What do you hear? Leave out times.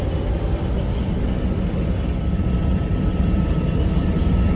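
Combine harvester running steadily while harvesting, heard from inside the cab: a constant low engine and threshing drone.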